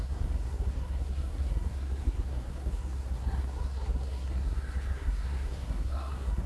Forest, Biała Wielka, Poland - (339 ORTF) Forest atmosphere
The atmosphere from the forest - afternoon in July.
Recorded with internal mics of Sony PCM D100